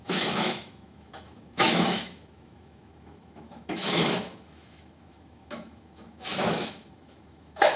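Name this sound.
drill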